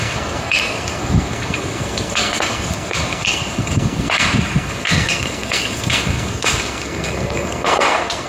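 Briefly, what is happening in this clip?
Dry brush snapping and crackling in irregular sharp cracks.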